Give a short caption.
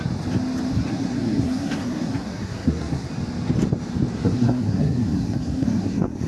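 A JCB 3DX backhoe loader's diesel engine runs under hydraulic load as the backhoe digs and swings its bucket, the engine note wavering and returning as the load changes. Sharp knocks and clanks of the bucket and stones come now and then.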